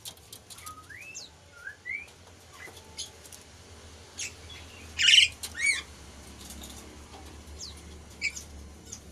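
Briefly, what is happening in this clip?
Caged kasu-kasu songbird singing.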